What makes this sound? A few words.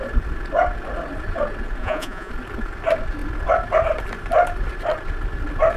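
dog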